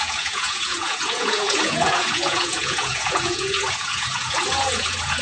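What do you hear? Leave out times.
Water from a ribbed stone wall fountain running down its face and splashing steadily into a small terrace pond.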